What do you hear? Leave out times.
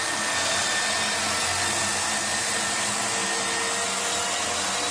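Corded electric chainsaw running steadily as it cuts through a thick timber beam: a high motor whine over the rasp of the chain, wavering slightly with the load.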